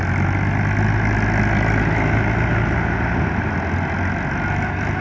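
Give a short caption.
A tractor's diesel engine running steadily under load.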